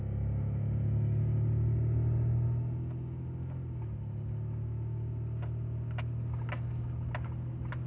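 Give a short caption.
1995 Toyota T100 pickup, heard from inside the cab, pulling away from a stop in Drive.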